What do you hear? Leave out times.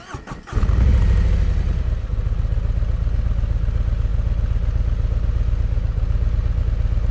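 Harley-Davidson Road King's Milwaukee-Eight 107 V-twin breathing through Miller Cleveland slip-on mufflers.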